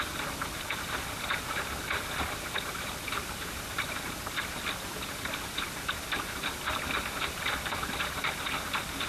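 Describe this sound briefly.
Small ripples lapping and slapping against a small boat's hull as it moves, a quick, irregular patter of light clicks.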